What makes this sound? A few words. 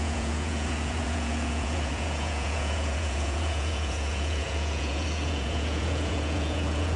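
truck engine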